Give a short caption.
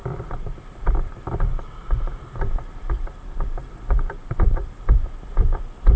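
Footsteps of a firefighter in boots walking along an asphalt road.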